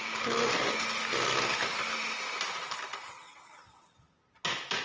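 Electric hand mixer beating egg yolks and sugar in a plastic bowl, its motor whirring steadily, then fading out about three seconds in. A brief clatter of sharp knocks near the end.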